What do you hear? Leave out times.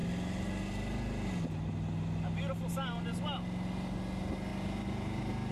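Chevrolet ZZ4 350 small-block V8 in a 1975 Corvette accelerating, heard from inside the car.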